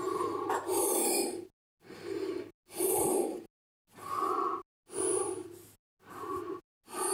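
A person's quick breaths close to the microphone, about one every second, each breath cut off to dead silence before the next.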